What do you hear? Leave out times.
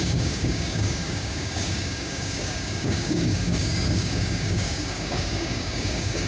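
A passenger train running, heard from on board: a steady low rumble of wheels on track.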